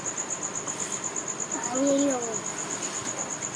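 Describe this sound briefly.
A cricket trilling steadily in a fast, even pulse throughout.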